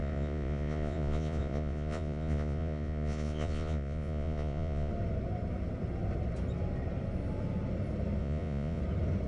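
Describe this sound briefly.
Caterpillar 623K elevating scraper running and working, its engine and drivetrain droning steadily close to the machine, with scattered metallic clicks and rattles from the scraper's workings.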